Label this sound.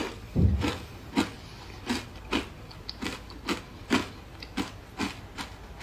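ice crunching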